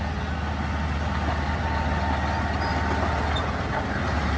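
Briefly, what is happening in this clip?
Diesel engine of heavy earthmoving equipment running steadily, a low drone that holds level.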